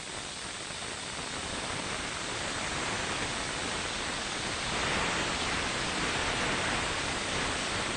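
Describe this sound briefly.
A lump of margarine sizzling as it melts in a hot wok.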